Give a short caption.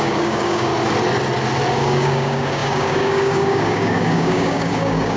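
Several dirt-track stock car engines running hard around the oval together, their overlapping engine notes rising and falling as the cars go by.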